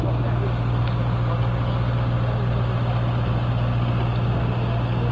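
A wooden cruise boat's engine running with a steady low hum, unchanging throughout.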